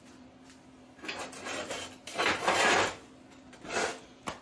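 Things being slid and shifted about in a workshop: three scraping, rubbing noises, then a single sharp click near the end.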